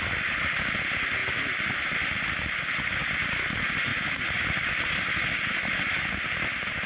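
Ground fountain firework spraying sparks: a steady hiss with dense fine crackling.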